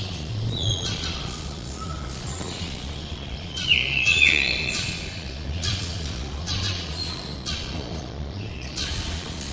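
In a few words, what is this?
bird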